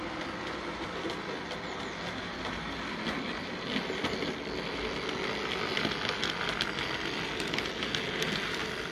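A small 00 gauge model tank locomotive and coach running along the track, the motor and wheels making a steady running noise. From about three and a half seconds in, as the train passes close, it gets louder, with the wheels clicking over the rail joints and points.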